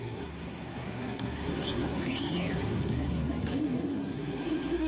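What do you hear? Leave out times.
Car engines running as cars drive slowly past one after another, with steady low engine notes that shift as each car goes by.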